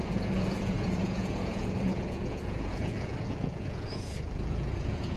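Military lorry's engine running steadily as the lorry drives slowly past, towing a field gun. There is a brief high hiss about four and a half seconds in.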